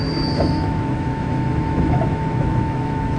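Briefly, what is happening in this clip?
Running sound inside a JR 103 series 1500-subseries electric multiple unit motor car: a steady hum that holds one pitch, over rumbling wheel and track noise with scattered small clicks.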